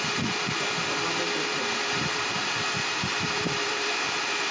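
Electric diamond core drill running steadily under load, boring a core out of concrete, with a constant high whine over the motor's hiss.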